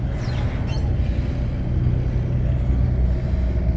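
A river passenger boat's engine running with a steady low rumble, heard from on board, over an even hiss.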